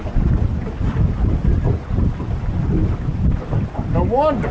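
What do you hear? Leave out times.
Wind buffeting the microphone on an open small boat: an uneven low rumble throughout.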